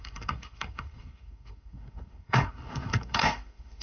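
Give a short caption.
Bottom cover of a Dell Precision 3470 laptop being pried loose with a plastic pry tool.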